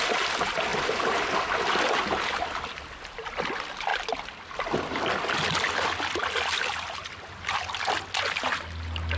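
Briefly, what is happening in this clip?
Dogs wading and splashing through a shallow, stony stream.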